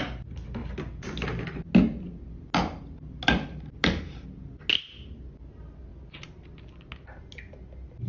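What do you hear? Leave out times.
Plastic skincare bottles and jars handled on a shelf: a run of sharp clicks, taps and knocks as they are picked up and set down.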